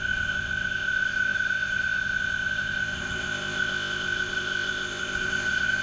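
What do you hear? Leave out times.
MD 500 helicopter in flight heard from inside its cockpit: the Allison 250 turboshaft gives a steady high whine over the low, rapid beat of the main rotor.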